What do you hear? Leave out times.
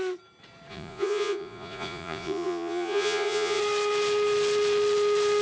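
Steam whistle of the replica Union Pacific No. 119 4-4-0 locomotive blowing.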